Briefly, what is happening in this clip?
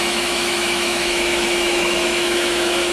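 Lydsto W2 robot vacuum running.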